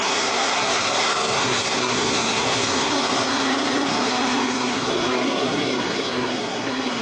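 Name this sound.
race car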